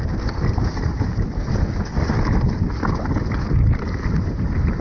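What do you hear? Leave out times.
Enduro mountain bike riding fast down a rough, leaf-covered dirt trail: a steady rush of wind on the microphone and tyres over dirt and leaves, broken by frequent thuds from bumps.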